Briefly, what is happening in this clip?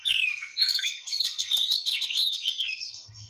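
Several caged songbirds singing and chirping together, a dense overlapping chorus of quick, repeated warbling phrases.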